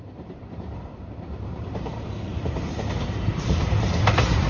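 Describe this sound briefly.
JR Shikoku 2700 series diesel limited-express trains passing on the line. First the yellow Anpanman-liveried train approaches, passes with wheels clattering over the rail joints, and fades.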